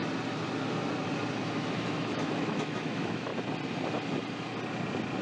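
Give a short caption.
A John Deere Gator 2x4 utility vehicle running steadily as it drives along pavement, heard from the driver's seat on a test drive after its steering rack was replaced.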